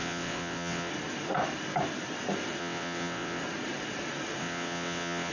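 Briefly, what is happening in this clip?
Diced onion and garlic sizzling softly in oil in a stainless steel frying pan as a wooden spoon stirs them, sweating over gentle heat.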